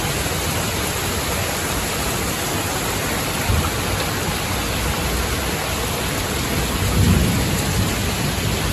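Heavy rain pouring steadily in a severe thunderstorm, with strong wind thrashing the trees. Low rumbles swell briefly about four seconds in, again around seven seconds, and near the end.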